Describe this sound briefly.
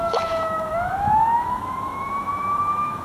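Emergency vehicle siren wailing.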